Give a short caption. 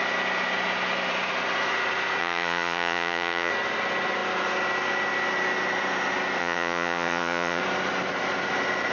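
An engine idling steadily, with a constant high whine over its drone.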